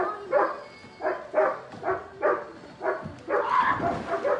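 A dog barking over and over, about two barks a second, with a splash into the pool near the end.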